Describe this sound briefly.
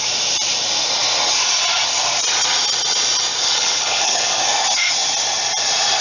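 Steady hiss of compressed air from a blow gun, drying a freshly washed engine block so the cylinder bores don't flash rust.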